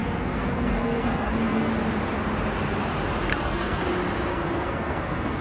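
Steady noise of road traffic, with a low engine hum that fades out about a second in.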